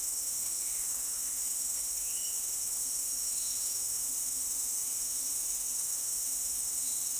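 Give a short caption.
Steady high-pitched drone of an insect chorus, with a faint low hum beneath it and a few faint bird calls.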